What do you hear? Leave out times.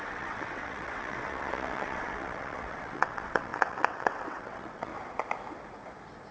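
Gunfire in an urban firefight.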